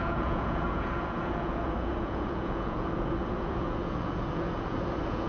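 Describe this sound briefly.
Metro train pulling into the station and running slowly along the platform: a steady rumble with a few faint steady whining tones from its motors.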